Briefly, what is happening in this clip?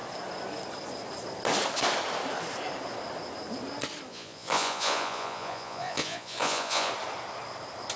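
Aerial fireworks going off.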